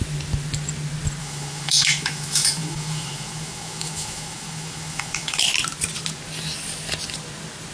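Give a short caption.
Sharp clicks and taps of lipstick tubes, caps and a cherry-shaped lip balm case being opened and handled over a glass dish, a few at a time.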